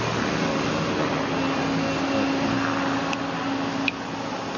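Diesel engine of a loaded six-wheel dump truck running steadily as it creeps over loose dirt, with one sharp click about four seconds in.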